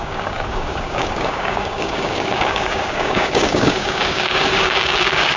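Mountain bike tyres crunching over a gravel track as a loaded bikepacking bike rides up and passes close by, a crackle of small stones growing louder to a peak about five seconds in, then fading.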